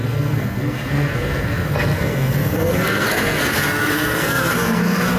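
Engines of a pack of banger-racing vans revving as they race round a dirt oval. They get louder about halfway through as several vans pass close, with pitches sweeping up and then falling away.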